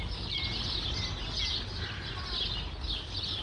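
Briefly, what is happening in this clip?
Many birds chirping and twittering together in a continuous chatter.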